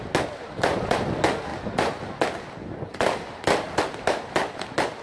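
Fireworks display: a fast, irregular run of sharp bangs, about three a second, with a brief lull a little past the middle.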